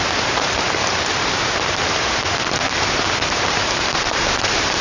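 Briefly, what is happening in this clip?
Steady rain falling through forest foliage, with many separate drops tapping close by. Its strength changes abruptly a few times.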